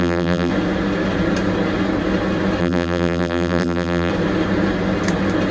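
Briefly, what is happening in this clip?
Steady low machine hum with background hiss, broken only by a few faint ticks.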